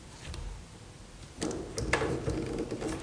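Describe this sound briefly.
Handling noise of electrical cable and earth sleeving being worked by hand.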